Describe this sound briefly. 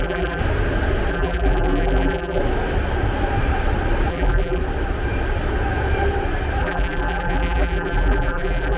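BART train running: a steady rumble of wheels on rail with a steady high-pitched whine over it.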